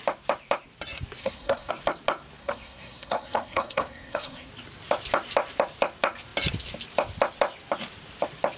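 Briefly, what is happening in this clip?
Cleaver mincing a meat mixture on a thick wooden chopping block.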